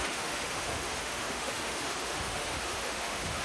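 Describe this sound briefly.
Forest stream flowing over rocks.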